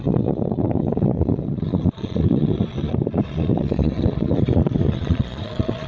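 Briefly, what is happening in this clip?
Kubota farm tractor's diesel engine running steadily under load as it drags a rotary tiller through flooded paddy mud.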